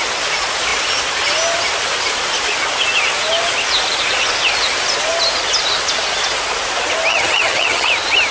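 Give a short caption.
Several birds singing over a steady hiss: runs of quick, high-pitched notes come and go.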